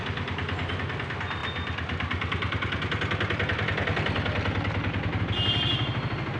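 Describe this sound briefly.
Street traffic noise: the engines of nearby vehicles such as auto-rickshaws running and passing.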